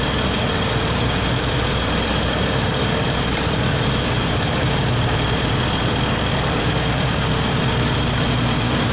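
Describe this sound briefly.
A catamaran's inboard engines running at a steady speed, pulling against an anchor snagged on an underwater obstruction.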